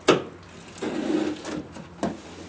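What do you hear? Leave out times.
Packing tape being picked at and peeled off a cardboard shipping box, with the cardboard rustling and scraping under the hands.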